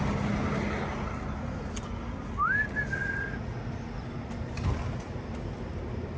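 A short whistled note about two and a half seconds in, sliding up and then held steady for under a second, over the low steady hum of an idling truck that fades. A couple of light knocks are heard, one about halfway through.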